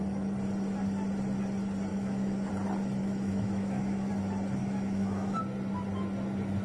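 A steady low hum with a wavering lower rumble underneath.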